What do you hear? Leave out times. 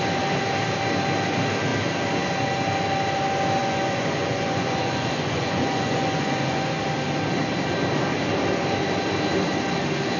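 ZV 62 Ultra twin-screw extruder running steadily: a loud, even machine noise with several steady whining tones held throughout.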